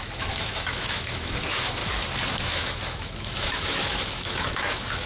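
Plastic wrapping crinkling and rustling in uneven surges as a stand-up paddle board paddle in its clear plastic bag is pulled out of the box.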